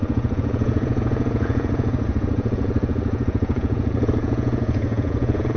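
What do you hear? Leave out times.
Single-cylinder four-stroke engine of a 1997 Yamaha Big Bear 350 ATV running steadily at low revs in first gear.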